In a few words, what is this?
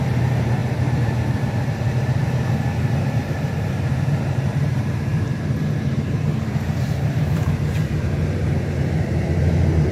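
machine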